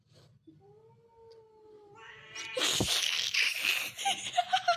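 Domestic cats caterwauling at one another in a standoff: a long low yowl, then about three seconds in a loud, harsh outburst that breaks into short, choppy yowls.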